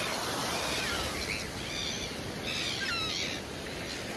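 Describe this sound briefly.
Surf washing onto the beach, with wind on the microphone and birds chirping over it.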